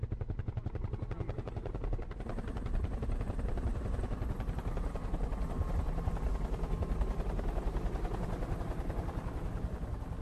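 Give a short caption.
Large transport helicopter flying low, with a rapid rotor beat and a steady engine hum.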